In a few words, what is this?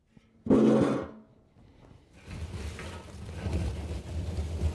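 charcoal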